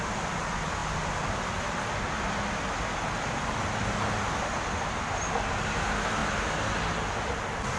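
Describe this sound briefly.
Steady rumble of road traffic, an even noise with no distinct events.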